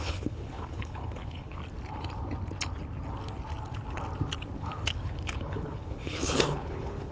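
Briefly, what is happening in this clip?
People eating chewy rice cakes in thick black bean sauce: wet chewing.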